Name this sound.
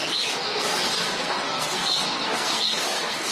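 rooster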